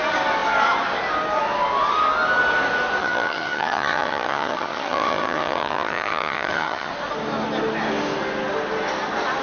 general ambient of Shangai train station